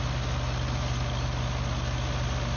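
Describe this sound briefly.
Belarus 510 tractor's four-cylinder diesel engine running steadily under load, driving a PTO-powered wheat straw chopper. The chopper's rotor and blower add a constant rushing noise as chopped straw is blown into the trailer. The sound stays even throughout.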